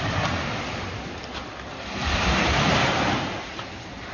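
Small sea waves washing up on a sandy beach, a hiss that swells and fades, with one surge about halfway through and another building near the end.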